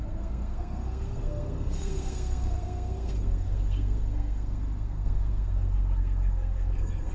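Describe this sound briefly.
Orion VII CNG city bus idling with a steady low engine hum.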